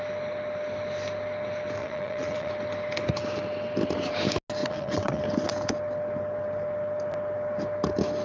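Steady rush of storm rain and wind heard from behind a window, with a constant hum under it. From about two and a half seconds in come irregular taps and clicks, and the sound cuts out for an instant near the middle.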